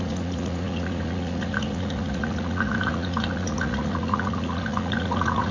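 Monarchy single-serve capsule coffee maker brewing: the machine hums steadily while a thin stream of coffee pours and splashes into a glass, with gurgling and bubbling that gets busier after a couple of seconds.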